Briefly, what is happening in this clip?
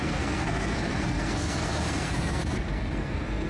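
Road traffic passing close by.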